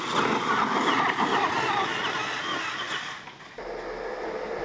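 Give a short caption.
1/10-scale RC crawler trucks (a Traxxas TRX-4 and an Axial SCX10 II) driving over dirt and gravel: the whir of their electric motors and geared drivetrains mixed with tyre crunch.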